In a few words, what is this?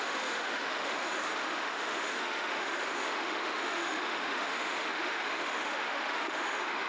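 electric train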